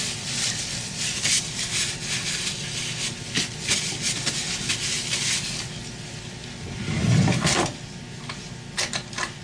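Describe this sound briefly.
A spoon scraping and tapping against a container of soap batter.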